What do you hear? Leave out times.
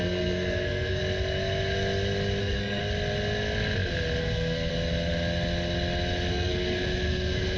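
KTM X-Bow Comp R's turbocharged 2.0-litre four-cylinder engine at full throttle, its pitch climbing steadily.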